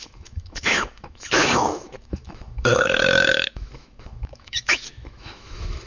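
A man making loud belching, gagging noises with his mouth full of red sauce-covered food: four rough throaty bursts, the loudest about two and nearly three and a half seconds in.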